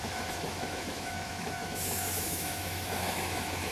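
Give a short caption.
Level-crossing warning bell dinging in a rapid, even pulse.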